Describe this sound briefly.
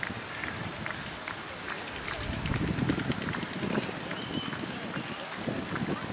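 Footsteps of a large field of marathon runners on the road, mixed with scattered voices of runners and spectators, as steady street noise.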